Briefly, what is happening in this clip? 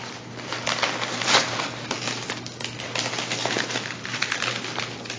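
Brown kraft-paper wrapping crinkling and rustling as it is unfolded and pulled off a potted plant, in irregular crackles throughout.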